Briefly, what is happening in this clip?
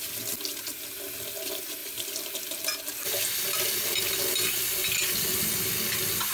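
Water running from a kitchen tap into the sink.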